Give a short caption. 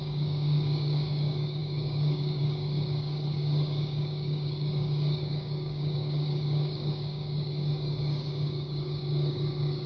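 Electric pottery wheel's motor humming steadily while a clay cup is thrown on it.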